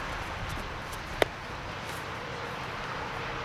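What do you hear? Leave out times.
Three sharp smacks over a steady outdoor hum, the first the loudest: a baseball being hit and popping into a leather fielding glove during ground-ball practice.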